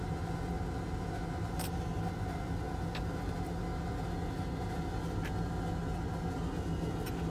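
Steady mechanical hum of a fan-like machine running, with a few faint ticks as a hobby blade scrapes the traces of a circuit board.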